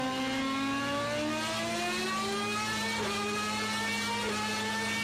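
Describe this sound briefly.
Rusi Gamma R200 motorcycle engine under way.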